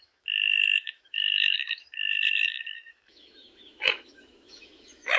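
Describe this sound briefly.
Common goldeneye calls.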